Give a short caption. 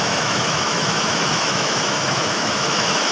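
Steady rushing noise of fast-flowing shallow water.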